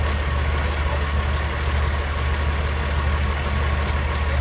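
Large diesel engine idling steadily with a low, even hum.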